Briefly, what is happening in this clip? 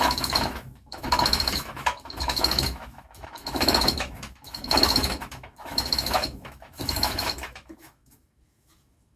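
Hand chain hoist being worked in about eight pulls, its chain rattling through the block while the engine hangs from it.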